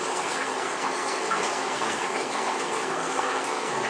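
A steady, even hiss of background noise with no other distinct sound.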